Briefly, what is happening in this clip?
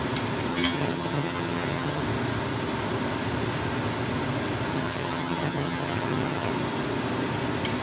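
Steady hum and rush of a fan running, unchanging throughout.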